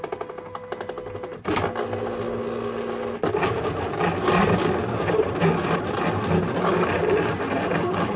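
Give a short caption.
Silhouette Cameo cutting plotter running a cut job on masking vinyl: its motors whir and buzz in shifting pitches as the blade carriage travels across and the rollers feed the sheet.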